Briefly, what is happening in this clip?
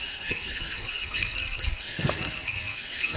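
Spinning reel being wound in while a hooked fish is played on the line, with a few soft knocks of handling in between.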